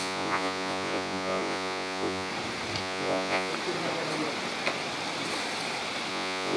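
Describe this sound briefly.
Steady outdoor background hiss with a few faint, light knocks scattered through it and murmured voices.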